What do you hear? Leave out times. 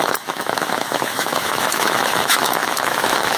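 Steady rain falling, a dense patter of many drops.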